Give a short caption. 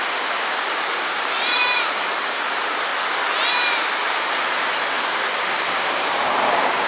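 Small waves washing steadily over a rocky shoreline.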